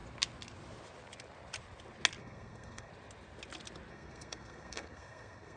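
Plastic bleach jugs being handled and their screw caps opened: scattered sharp plastic clicks and knocks, the loudest about two seconds in, over a faint steady background.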